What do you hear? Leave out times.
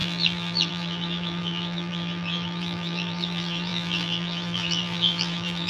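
Newly hatched chicks peeping.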